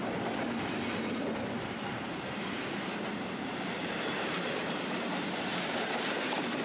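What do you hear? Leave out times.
Double-stack intermodal freight cars rolling past on steel rails: a loud, steady rolling noise with repeated clicking of wheels over the track.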